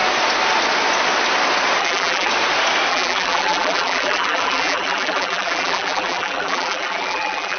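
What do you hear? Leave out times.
Large concert-hall audience applauding: dense, even clapping that slowly fades out.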